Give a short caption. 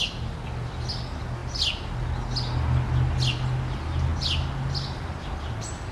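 Birds chirping.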